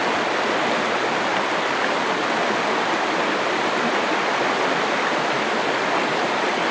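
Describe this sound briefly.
Small rocky creek running over stones.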